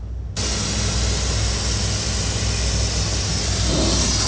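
Hypertherm Powermax85 plasma cutter cutting steel: a steady, loud hiss that starts suddenly about half a second in and grows louder near the end.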